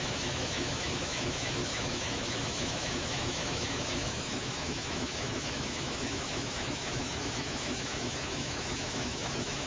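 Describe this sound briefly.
Metal can-making machinery running.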